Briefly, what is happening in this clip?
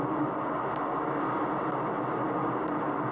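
Hurricane wind blowing hard and steadily.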